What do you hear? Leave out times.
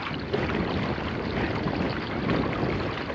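Water splashing and rushing along the hull of an Epic 18 sea kayak paddled at sprint pace, with wind buffeting the microphone.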